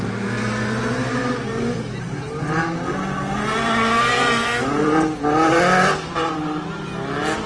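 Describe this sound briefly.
Several stock cars racing on a dirt oval, their engines revving up and dropping again as they accelerate down the straights and lift for the turns, many engine notes overlapping.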